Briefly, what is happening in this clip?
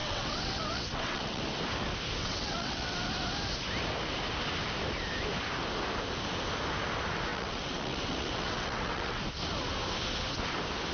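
Steady rush of wind over a helmet-mounted action camera in wingsuit freefall, with faint whistling tones that waver in pitch.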